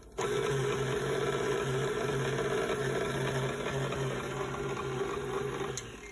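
Electric stand mixer motor running at slow speed, mixing the foamy yeast mixture. It switches on about half a second in and cuts off about a second before the end.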